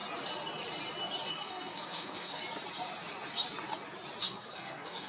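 Small birds chirping and calling, many short notes overlapping, with a quick trill about halfway through and two loud rising whistles near the end.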